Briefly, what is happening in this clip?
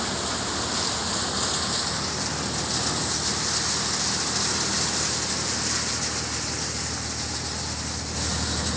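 Vijay Khurai multi-crop thresher running steadily behind its tractor: a constant mechanical drone under a hissing rush of straw and chaff being blown out.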